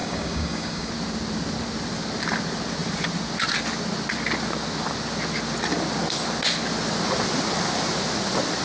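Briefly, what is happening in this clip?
Dry twig and grass kindling being lit in a steel mangal, giving scattered sharp clicks and snaps as the flame catches and the sticks begin to burn.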